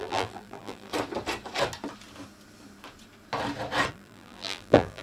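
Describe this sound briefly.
Repeated short scraping strokes of a hand tool along the edges of a freshly demoulded fibreglass wind-turbine blade, cleaning up its rough moulded edges.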